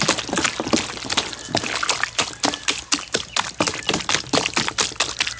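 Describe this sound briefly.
Hands squishing and slapping through a large heap of mutton pieces coated in yogurt and ground spice pastes, mixing in the marinade.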